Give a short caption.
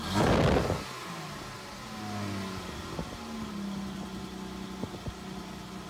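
2014 Jeep Wrangler JK's 3.6-litre V6 exhaust through the stock muffler, cold-started: it cranks and catches, settles into a steady idle.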